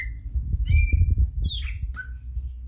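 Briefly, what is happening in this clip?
Oriental magpie-robin singing in full voice: a rapid, unbroken run of short, varied whistles and chirps, many sliding up or down in pitch. A low background rumble runs underneath.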